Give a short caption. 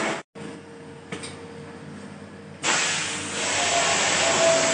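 High-pressure water spray from an AC-cleaning sprayer.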